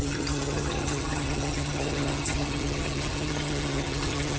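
A disc of thekua dough slides into hot oil in a kadai and starts sizzling: a steady frying hiss with a few sharp crackling pops, over a steady low hum.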